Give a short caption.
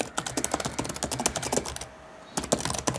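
Fingers typing on a Toshiba laptop keyboard: a quick, uneven run of key clicks.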